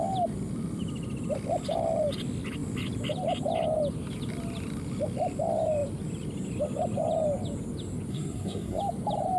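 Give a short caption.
Spotted doves cooing.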